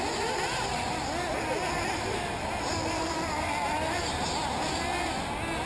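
Several 1/8-scale nitro RC buggies' small two-stroke glow engines revving up and down around the track, their high whine rising and falling in pitch as they accelerate and brake through the corners.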